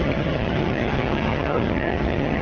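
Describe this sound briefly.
Busy buffet-restaurant ambience: background chatter of diners and light clinks of serving utensils and dishes over a steady low rumble.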